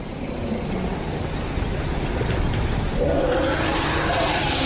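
Elephant herd calling as it crowds a waterhole: low rumbles and calls that grow gradually louder, with pitched calls strongest from about three seconds in.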